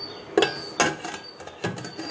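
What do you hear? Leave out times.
Metal knocks and clanks of a stainless steel pressure cooker and its lid being handled and set in place.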